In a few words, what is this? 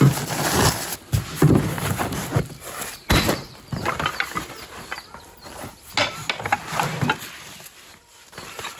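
knocks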